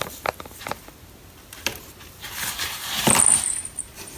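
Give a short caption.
Rustling and scratching against a corrugated cardboard scratcher as a hand rubs a squirming kitten.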